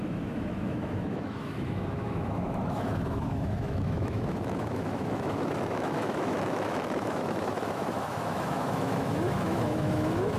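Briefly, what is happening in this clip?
Lamborghini Murciélago LP640 V12 accelerating hard through the gears, heard from a car following close behind over steady road and wind noise. After a few short rising blips.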